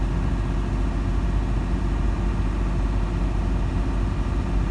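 Tractor-trailer engine and road noise heard from inside the cab while cruising on the highway: a steady low drone with no change in pitch.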